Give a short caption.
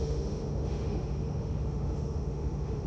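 Steady background noise with a faint constant hum and no distinct events.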